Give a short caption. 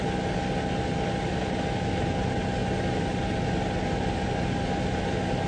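Helicopter running steadily, a loud unbroken drone of rotor and engine with a constant whine above it.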